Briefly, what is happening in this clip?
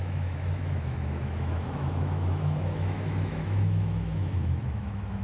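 Road traffic driving past: cars and pickup trucks.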